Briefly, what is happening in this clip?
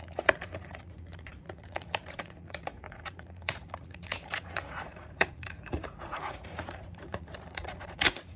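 Clear plastic packaging crackling and clicking as it is pried open and peeled apart by hand. There are sharp, irregular snaps throughout.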